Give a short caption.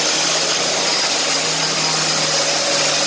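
Handheld electric sander running steadily on wooden floorboards: a constant motor hum under the hiss of sanding.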